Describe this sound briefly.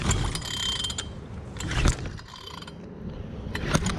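Brand-new HangKai 3.6 HP two-stroke outboard being pull-started: a long series of yanks on the recoil starter cord, each a short rasping mechanical stroke.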